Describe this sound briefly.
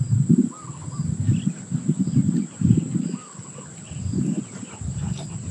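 A puppy panting faintly in quick, uneven breaths.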